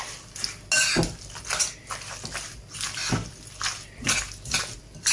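Fork mixing spinach leaves and ricotta in a bowl: soft squelching with irregular clicks and scrapes of the fork against the bowl.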